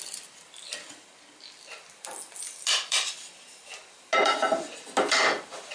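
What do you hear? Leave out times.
Wooden flat spatulas scraping and knocking against a ceramic frying pan and a porcelain plate as fried chicken nuggets are lifted out.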